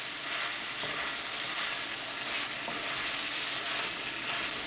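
Chopped green bell peppers coated in a spice mix sizzling in oil in a kadai while a wooden spatula stirs them. The sizzle is steady, swelling a little now and then with the stirring.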